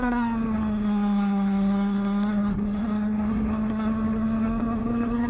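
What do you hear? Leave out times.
A motorcycle engine running hard on a race track.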